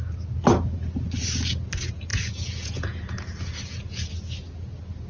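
A sharp click about half a second in as a plastic glue stick is set down on the table, then soft paper rustling and rubbing as a glued strip of torn paper is laid along a book page and smoothed down by hand.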